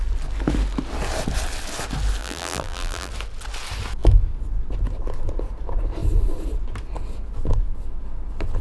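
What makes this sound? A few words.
sneakers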